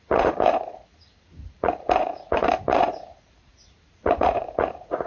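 Dual voice coil car subwoofer popping and thumping as battery leads are touched to its voice coil terminals, in three bursts of several quick pops each. The cone answers on both coils, a sign that both voice coils work.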